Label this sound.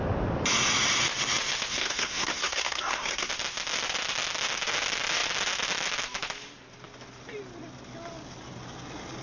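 firework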